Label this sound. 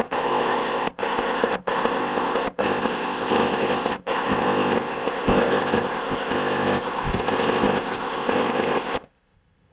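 radio static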